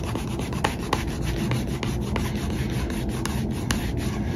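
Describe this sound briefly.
A small hand tool scraping and rubbing along the edge of a leather insole in quick, repeated short strokes, with a few sharper clicks.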